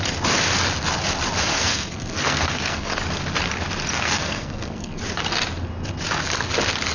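Thin black plastic bag rustling and crinkling as it is handled, in irregular crackly bursts.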